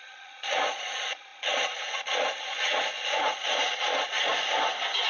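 Factory-fitted sound decoder of a Roco HO-scale DB class 038 model steam locomotive playing its running sound through the model's small speaker. Steam exhaust chuffs start about half a second in and quicken to about three a second as the locomotive gets under way, with a steady steam hiss joining near the end.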